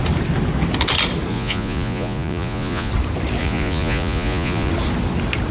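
Steady low rumble of the fast-flowing Niagara River. About half a second in come a couple of sharp clicks.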